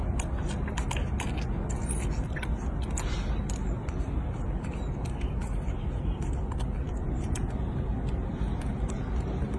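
Baby monkey chewing and smacking on fruit, with many small sharp clicks scattered through, over a steady low rumble.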